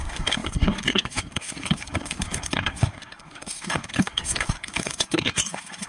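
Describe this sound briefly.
Hand tools on metal: a ratchet and socket clicking, with irregular knocks and clanks, as the inner CV joint's flange bolts are done up and torqued.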